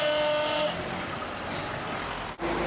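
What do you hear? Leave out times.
Vintage Chenard & Walcker touring cars running as they pull out on a street.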